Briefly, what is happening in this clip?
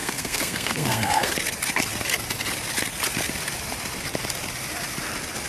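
Nordic skate blades scraping and gliding over snow-dusted ice, a continuous crackling scrape with many small clicks.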